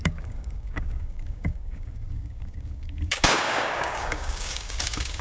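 A single flintlock shot about three and a half seconds in: a sudden loud report followed by a couple of seconds of rushing noise. Before it there are a few faint ticks over a low rumble.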